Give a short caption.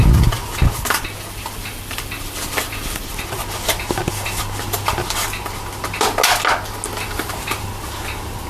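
Leopard gecko feeding on superworms from a shallow ceramic dish.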